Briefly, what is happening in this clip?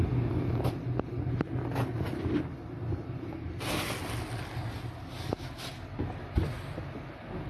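Steady low mechanical hum and rumble.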